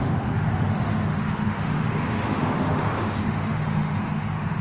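Steady low engine-like hum, with a short high scraping hiss a little over two seconds in.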